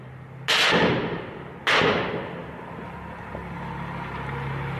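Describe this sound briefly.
Gunfire in a street battle.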